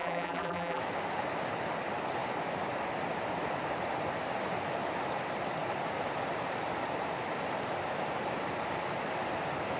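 Rain falling steadily: an even, unbroken hiss with no separate drops standing out.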